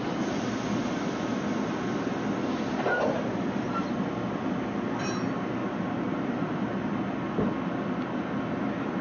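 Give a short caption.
Amtrak ACS-64 electric locomotive standing at the platform with its machinery running steadily.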